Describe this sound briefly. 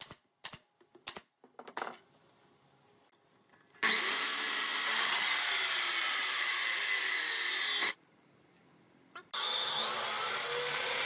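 Sharp clicks and knocks of wooden boards being handled and fastened on a workbench.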